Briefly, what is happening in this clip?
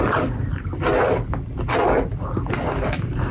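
Close-miked chewing and biting of food, steak and mashed potatoes with gravy, with a fork and spoon clicking and scraping on a foam plate.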